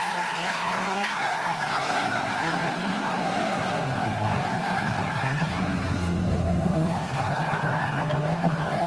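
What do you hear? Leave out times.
Drift cars' engines revving hard and falling back over and over as the cars slide sideways through the corners. Tyres squeal throughout.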